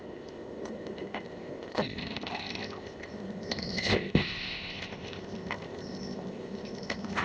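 Small homemade remote-control fishing boat under way on the sea: its motor hums steadily while the hull knocks sharply on the swell twice, about two and four seconds in. Water splashes and sloshes against it after each knock.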